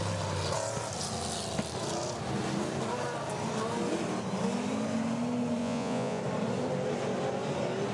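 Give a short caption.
Several saloon race cars' engines running hard around a speedway oval at once, their engine notes rising and falling as they accelerate and pass.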